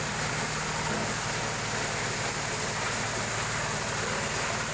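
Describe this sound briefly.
Engine-driven corn sheller running continuously: a small stationary engine's steady hum under the dense rushing rattle of cobs being stripped of their kernels.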